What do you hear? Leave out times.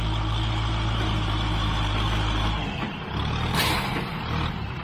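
Kubota M6040 SU tractor's four-cylinder diesel engine running under load as it pushes soil with its front blade, its note easing off and picking up again a few times. A single sharp knock late on.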